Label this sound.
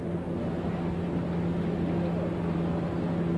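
hum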